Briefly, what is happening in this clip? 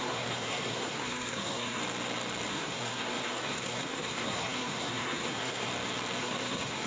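Plasma torch (plasmatron) running continuously: a steady rushing hiss with a constant low hum underneath.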